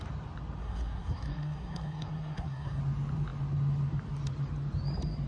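A steady low hum throughout, with scattered clicks and scrapes of hands and shoes on a rusty metal ladder against a brick wall as someone climbs it.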